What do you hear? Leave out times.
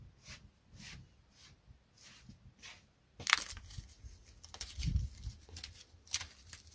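Dry leaves and bark debris being pulled and crumpled by hand: a run of short crackles and tearing rustles, with a few louder crunches.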